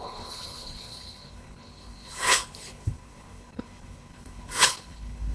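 A graphite pencil scratches a line along a plastic set square on drawing paper for the first second and a half or so. Two short sharp swishes follow, about halfway through and near the end.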